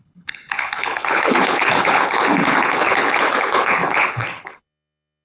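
Audience applauding: a round of hand clapping that starts about half a second in, builds, and fades out after about four seconds.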